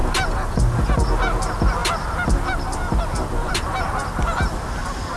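A flock of geese honking, many calls overlapping, fading out toward the end.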